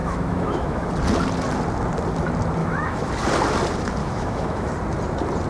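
Sea waves washing against the shore under steady wind noise, with two louder splashes about a second in and about three and a half seconds in. A faint, steady low engine hum from a ship runs underneath.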